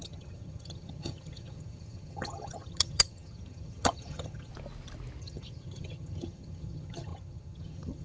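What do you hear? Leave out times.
A Weimaraner with its nose in a glass bowl of water, blowing bubbles, making wet mouthing and water sounds over a low rumble.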